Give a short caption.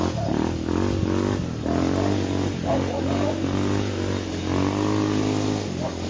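An ATV engine running off to one side, its pitch rising and falling as it is revved.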